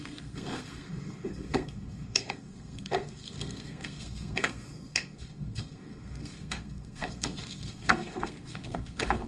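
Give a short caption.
Irregular small metallic clicks and knocks of a hex key working the axle bolts of an inline skate's frame, tightening them a little at a time, mixed with knocks from the skate being handled.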